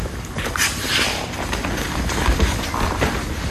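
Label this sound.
body fall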